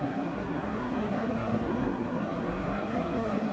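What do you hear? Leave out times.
Alstom Citadis 302 low-floor tram passing close by, with a steady, even running noise from its wheels on the rails.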